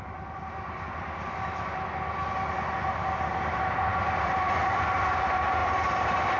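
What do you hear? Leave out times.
BNSF freight locomotive horn blowing.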